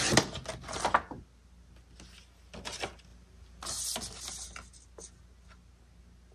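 Sliding paper trimmer cutting a laminated sheet: the blade carriage is drawn along the rail in a scratchy swish lasting about a second, with two sharp clicks. A second, softer scratchy swish follows about four seconds in.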